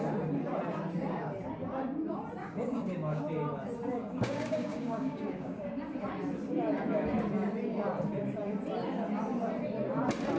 gelsenkirchen-horst, devensstrasse - gaststätte norkus